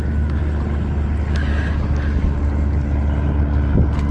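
Boat motor running steadily with an even low hum, and a single dull knock about four seconds in.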